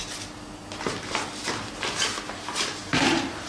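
Handling noise: light clicks and rustles as small items on a table are picked up and moved, with a couple of louder rustles near the end, over a faint steady hum.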